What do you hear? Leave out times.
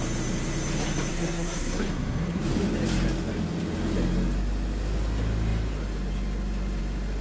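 Ikarus 405 city bus heard from inside the passenger cabin.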